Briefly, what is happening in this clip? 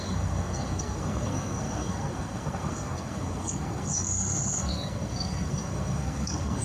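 Birds chirping.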